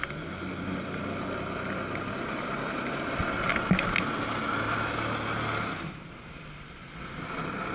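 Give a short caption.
Jet ski engine running hard to pump water up a hose to a flyboard.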